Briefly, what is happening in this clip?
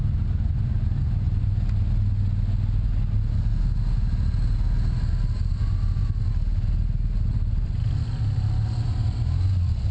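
Motorcycle engines running at low speed, heard from a camera on one of the bikes: a steady low rumble with no sharp revs.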